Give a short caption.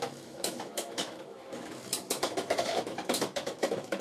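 Two Beyblade X spinning tops battling in a plastic stadium: the attack-type Drawn Dagger clashes with a Night Shield defense combo on a Gear Needle bit.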